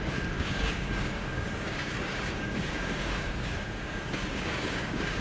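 Freight train wagons, steel-coil flat wagons and empty flat wagons, rolling past at speed. There is a steady wheel-on-rail rumble, with repeated clatter as wheels cross rail joints and a thin high steady tone over it.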